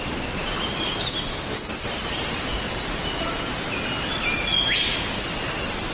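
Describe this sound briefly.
Steady rush of a small waterfall splashing into a pool.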